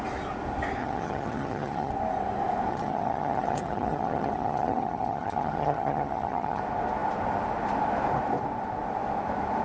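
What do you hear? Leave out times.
Tokyu 6000 series electric train heard from inside a passenger car, running over rumbling wheel and rail noise.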